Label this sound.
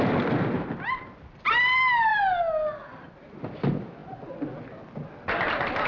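gunshot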